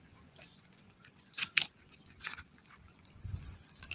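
Green mussel shells being pulled by hand off a barnacle-crusted wall: mostly quiet, with a few sharp crunches and clicks of shell, a pair about one and a half seconds in, a low knock later and more clicks near the end.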